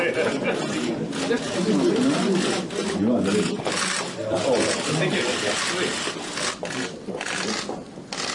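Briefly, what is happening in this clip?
Indistinct voices of several people talking close by, with frequent short clicks and rustles.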